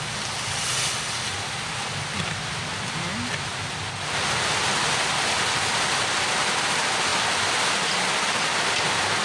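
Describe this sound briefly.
Chicken with garlic and ginger sizzling in a cooking pot, a steady hiss.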